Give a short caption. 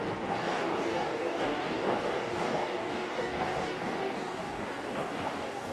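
Seibu 30000 series electric train running slowly into a terminus platform, its wheels clicking over rail joints and points.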